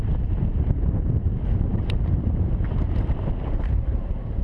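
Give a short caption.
Wind rushing over a helmet camera's microphone as a downhill mountain bike rolls fast down a dirt trail, with tyre noise and a few sharp clicks and rattles from the bike.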